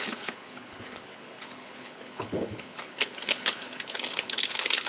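A cardboard model-kit box being opened and handled, with a dull knock about two and a half seconds in. Then comes the crinkling of the clear plastic bags around the kit's plastic runners, growing dense near the end.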